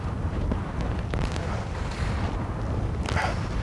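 Steady low outdoor rumble, with a couple of faint brief clicks partway through.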